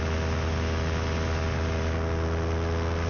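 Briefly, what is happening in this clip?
Paramotor engine and propeller running steadily.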